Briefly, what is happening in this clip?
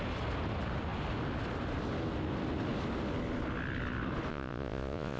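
Off-road racing engines revving as machines race through the sand.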